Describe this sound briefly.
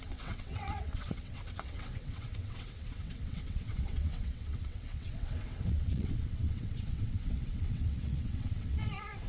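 Ridden horse's hoofbeats on a sand arena.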